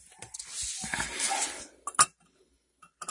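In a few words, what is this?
knife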